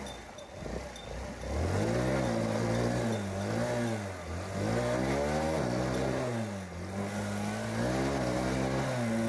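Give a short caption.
Motorcycle engine running in a shallow river: a steady low idle with a couple of dips.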